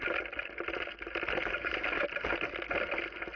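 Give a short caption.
Mountain bike descending a rough forest trail: a continuous clatter and rattle of the bike and its tyres over boards, roots and dirt, picked up by a camera riding on the bike or rider.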